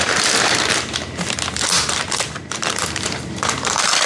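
Large clear plastic bag crinkling and rustling in irregular bursts as it is pulled up and off a heavy audio component.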